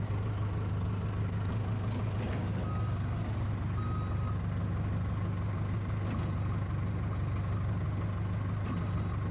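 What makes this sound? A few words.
backhoe engine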